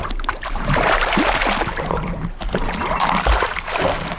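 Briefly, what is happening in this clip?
Hooked trout splashing and thrashing at the surface as it is brought to a landing net, in two spells of splashing water, with a few sharp knocks in between.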